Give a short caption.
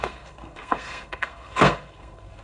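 Cardboard packaging being handled and opened, giving a series of knocks and light scrapes.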